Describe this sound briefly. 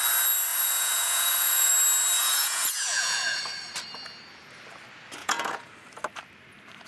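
Miter saw cutting white PVC square downspout tubing.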